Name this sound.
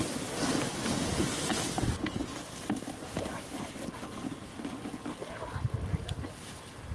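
rustling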